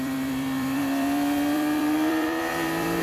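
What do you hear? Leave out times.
Yamaha R6 RJ15's 599 cc inline-four engine heard raw from the rider's seat, revving hard and rolling off as the bike rides through bends. Its pitch climbs and falls with the throttle, with sudden steps at gear changes, over steady wind rush.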